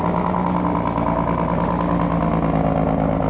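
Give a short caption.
1974 Marmon dump truck's diesel engine working hard under a load of rocks as it crawls uphill, running steadily with its pitch shifting up and down in small steps.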